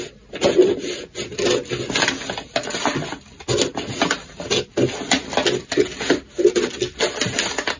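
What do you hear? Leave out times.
Scissors snipping through paper pattern in a long run of short, irregular cuts, following the yoke line of the pattern.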